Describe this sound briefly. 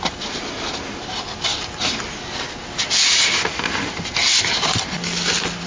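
Masking tape being handled against a cut plastic soda bottle: light rustles and taps.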